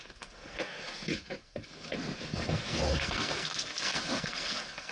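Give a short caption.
A caver crawling through a tight rock squeeze: the oversuit scraping and rustling against the rock, knees and boots knocking on stone and loose rubble shifting, with effortful breathing. The knocks are irregular and frequent.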